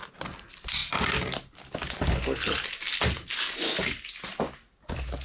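Plastic-wrapped cardboard perfume box being cut open with a knife: irregular scraping and crinkling of the wrap, with the box knocking on the tabletop several times.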